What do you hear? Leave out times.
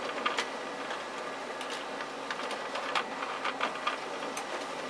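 Konica Minolta magicolor colour laser multifunction printer running a double-sided colour copy job. The document feeder draws the originals through and the print engine runs steadily, with a stream of irregular clicks and clatters from the paper handling.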